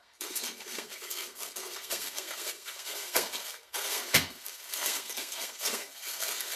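Packaging rustling and crinkling as it is handled on a kitchen counter, with two sharp knocks about three and a half and four and a half seconds in.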